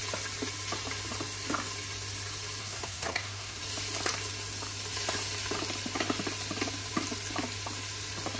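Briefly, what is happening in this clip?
Diced smoked bacon lardons sizzling in hot oil in an Instant Pot's stainless steel inner pot on the sauté setting, browning.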